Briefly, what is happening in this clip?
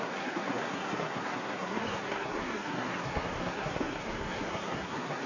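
Shallow mountain stream rushing steadily over rocks.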